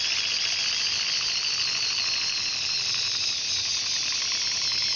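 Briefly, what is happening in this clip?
A Vex robotics motor and its gear train spin a stack of heavy wheels with a high whine.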